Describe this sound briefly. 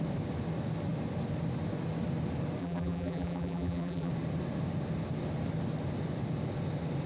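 Steady engine and airflow noise of an Airbus A320-214 with CFM56 turbofans, heard inside the passenger cabin on final approach.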